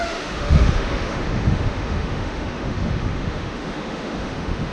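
Wind buffeting the microphone over a steady rushing noise, with strong low gusts about a second in and again at the end.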